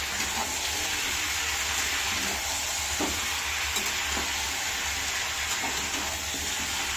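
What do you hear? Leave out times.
Kadaknath chicken pieces frying in hot mustard oil with onions and potatoes in a steel kadai: a steady sizzle, with the steel ladle scraping and knocking against the pan as they are stirred.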